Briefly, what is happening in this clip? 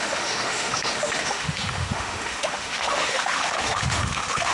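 Herabuna (Japanese crucian carp) splashing in shallow weedy water on their spawning run: scattered sloshes and splashes. Low wind rumbles on the microphone now and then.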